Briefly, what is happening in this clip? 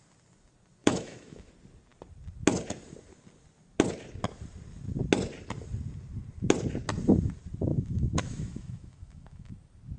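Low-noise consumer fireworks going off.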